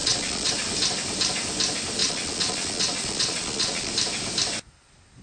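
1923 R. Wolf steam locomobile running, with a steady steam hiss and an even beat of about two and a half chuffs a second. The sound cuts off suddenly about four seconds in, leaving only faint background.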